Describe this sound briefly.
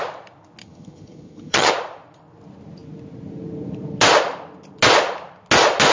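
Bersa Firestorm .380 ACP pistol firing seven shots.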